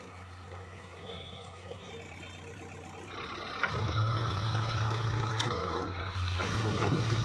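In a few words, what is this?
backhoe loader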